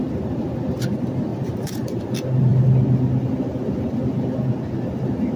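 Steady low hum of a supermarket's refrigerated display case and store air handling. A few light clicks fall between about a half and two seconds in, as plastic-wrapped chicken trays are handled.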